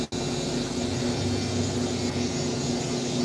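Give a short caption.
Handheld hair blow dryer running steadily as it blows the hair dry, a constant motor hum under rushing air.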